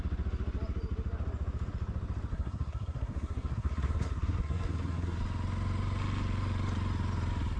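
Motorcycle engine running steadily with an even, fast putter as the bike is ridden slowly along a path.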